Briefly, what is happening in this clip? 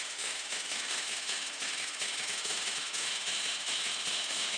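Miniature Cison FG-9VT 9cc 45-degree V-twin four-stroke model engine running with a fast, rapid firing.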